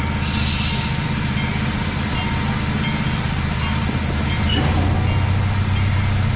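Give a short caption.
Miniature zoo train rolling along.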